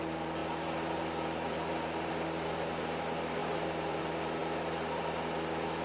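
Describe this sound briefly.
Light airplane's piston engine and propeller droning steadily, heard inside the cabin.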